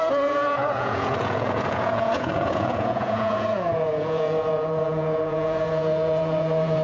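Honda RA108 Formula One car's V8 engine revving with wavering pitch and tyre squeal as it spins in tyre smoke. Just before four seconds in, the revs fall away and the engine settles to a steady idle.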